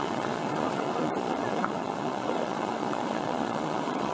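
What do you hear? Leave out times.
River whitewater rushing steadily over a standing wave and rocks.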